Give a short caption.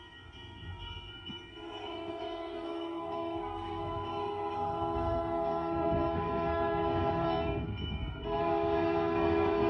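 Union Pacific freight locomotive's horn sounding the grade-crossing signal: two long blasts, a short one and a final long one.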